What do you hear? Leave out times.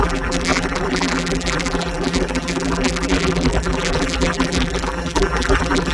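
Mountain bike riding down a wet, stony singletrack: steady tyre and trail noise with many small clatters and knocks from the bike.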